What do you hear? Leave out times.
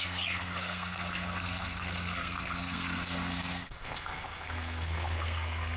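Shallow stream water trickling over stones, with a few brief bird calls.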